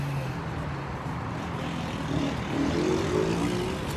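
Road traffic: a motor vehicle's engine humming steadily over road noise.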